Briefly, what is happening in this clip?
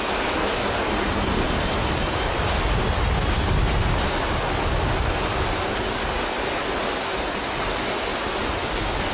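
Heavy thunderstorm downpour, rain falling in a steady hiss.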